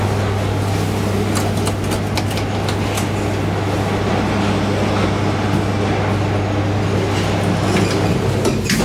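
Traction elevator car arriving and its doors opening: a steady low hum, with a few sharp clicks about one to three seconds in and a louder click near the end.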